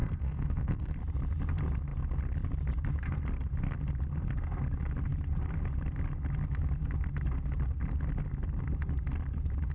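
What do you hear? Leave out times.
Vehicle driving on a gravel dirt road, heard from a bumper-mounted camera: a steady low rumble of tyres and running gear, with wind buffeting the microphone.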